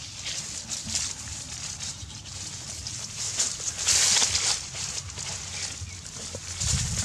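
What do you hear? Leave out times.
A dog nosing and digging at a hole in dry grass and soil: continuous rustling and scratching.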